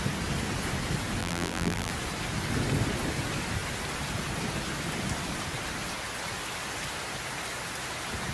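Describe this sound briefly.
Heavy rain falling steadily on a sheet-metal roof, with rolls of thunder rumbling several times.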